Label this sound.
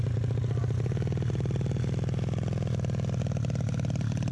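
motorcycle engine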